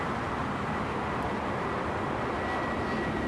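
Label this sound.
jet airliner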